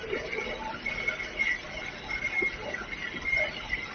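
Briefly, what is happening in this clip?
Large sawmill bandsaw running and cutting log slabs lengthwise into planks: a steady high whine over a continuous rasp.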